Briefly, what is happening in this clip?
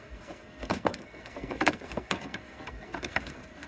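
Hard plastic truck grille and headlight trim being handled and wiggled.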